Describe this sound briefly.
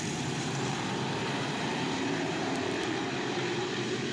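A pack of dirt modified race cars racing around a dirt oval, their engines loud and rising and falling in pitch as cars pass.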